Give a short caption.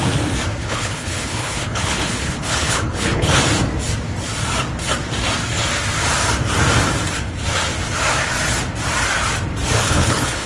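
Hand plastering float rubbed over a fresh plaster wall in quick strokes while finishing the surface. It makes a steady rough rubbing broken by many brief pauses.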